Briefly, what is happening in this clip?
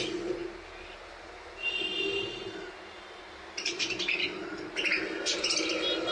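Budgerigars chirping and chattering in short bursts.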